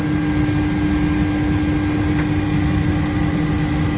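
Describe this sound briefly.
Steady drone inside a Boeing 737 cockpit during pushback.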